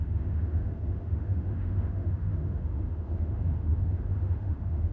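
A steady low rumble in the background, even in level throughout.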